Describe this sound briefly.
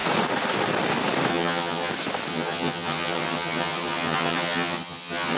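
Plastic roller ball on the roof of a Fisher-Price Laugh & Learn Puppy's Activity Home turning on its rod.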